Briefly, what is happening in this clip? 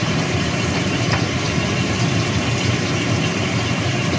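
Steady rumbling hiss of a gas stove burner under a lidded stainless steel wok, with the food cooking inside.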